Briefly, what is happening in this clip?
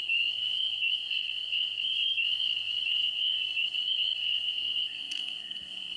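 A frog's continuous high-pitched trill, fast and even.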